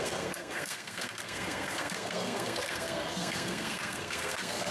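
Table hockey game in play: rapid, irregular clicking and clattering of the control rods, plastic players and puck on the table.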